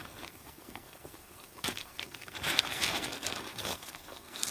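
Paper wrapper around a sandwich wrap crinkling and rustling as it is handled, in soft, scattered crackles with a longer rustle about three seconds in.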